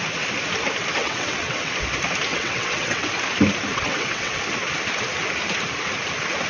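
Steady hiss of outdoor night ambience, with one short low knock about three and a half seconds in.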